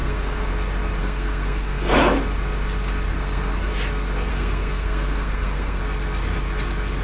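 Steady low electrical hum, with one brief hiss about two seconds in.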